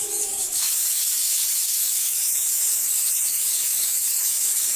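Aluminium pressure cooker's whistle weight lifting and venting steam: a loud, steady high hiss that starts about a second in. This is the sign that the cooker has reached full pressure.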